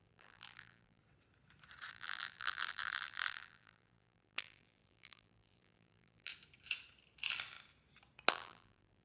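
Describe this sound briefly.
Small plastic beads, sequins and foam pieces being dropped and sprinkled into a glass dish of slime: scattered light clicks and pattering.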